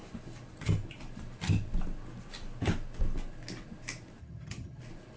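Soccer trading cards flipped one by one from a stack held in the hands, each card going over with a light snap; several irregular snaps, the sharpest about a half and one and a half seconds in.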